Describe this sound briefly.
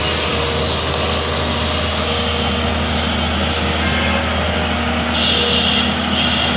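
Link-Belt Sumitomo LS-3400 long-reach excavator's diesel engine running steadily under load as it digs river mud with its bucket.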